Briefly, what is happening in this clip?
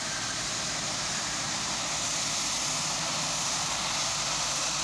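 Jet airliner engines running loud and steady.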